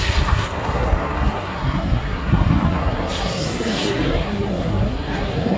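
Steady rush of water with wind buffeting the microphone, a low rumbling noise with a brief louder hiss about three and a half seconds in.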